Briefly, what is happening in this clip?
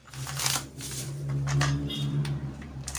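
Plastic seasoning sachets rustling and crinkling in several short bursts as they are picked up and handled on a plastic tray, with a steady low hum underneath.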